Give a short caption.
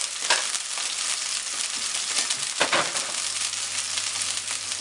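Ground pork sizzling in oil in a nonstick frying pan, a steady hiss with occasional sharp pops of spattering fat.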